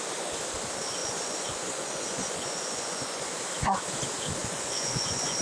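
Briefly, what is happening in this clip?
Night insects chirping and trilling over a steady hiss, with a few sharp clicks.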